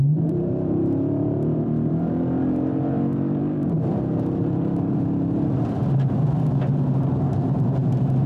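Dodge Challenger SRT8 392's 6.4-litre Hemi V8 with Flowmaster exhaust, heard from inside the cabin, accelerating hard. The engine note rises sharply as the throttle opens and keeps climbing. About four seconds in it drops at an automatic upshift, then pulls on with a steady note.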